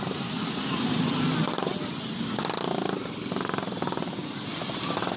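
Many motorcycle engines running at low speed in a dense procession, with the voices of a crowd of riders shouting and talking over them.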